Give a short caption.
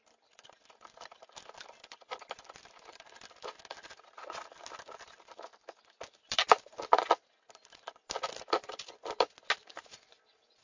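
A blade cutting through a thin plastic container mould around cured mortar, with crackling, scraping and creaking plastic and several loud sharp cracks as the plastic is split and peeled away.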